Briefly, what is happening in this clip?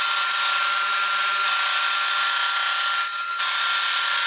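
Portable jobsite table saw running with a steady whine while ripping hardwood boards along the fence.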